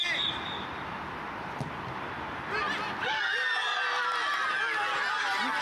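Young voices shouting on a football pitch, with one sharp knock of a football being kicked about two seconds in; about a second later many high voices shout together and keep going.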